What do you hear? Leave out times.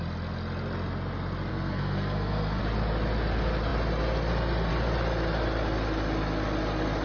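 John Deere 5310 tractor's three-cylinder diesel engine pulling hard under a heavy load through deep mud.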